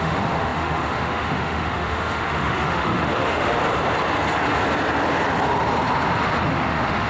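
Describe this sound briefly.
Steady airport apron noise while a Boeing 747-8 is towed by an aircraft tug: a continuous loud rush over a low hum, from aircraft engines and ground vehicles.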